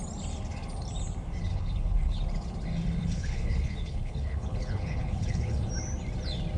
Carrer de les Eres, Masriudoms, Tarragona, Spain - Masriudoms Sant Jaume Birds
Recorded with a pair of DPA 4060s into a Marantz PMD661